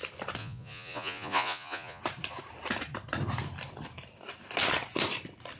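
Cardboard box with a clear plastic window being opened by hand: irregular rustling, crinkling and small clicks as the flap is pulled and the inner tray slid out. Two sharper, louder snaps come close together near the end.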